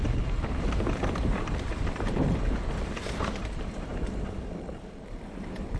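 Wind buffeting the microphone over a low rumble and many sharp rattling clicks from a mountain bike riding rough ground. The noise eases about four and a half seconds in and grows louder again near the end.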